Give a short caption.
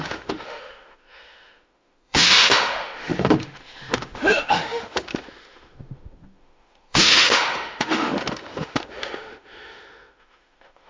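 Mk 18 carbine firing.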